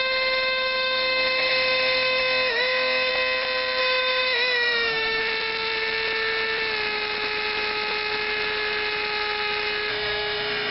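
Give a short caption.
Model aircraft motor and propeller whining, heard from a camera on the wing.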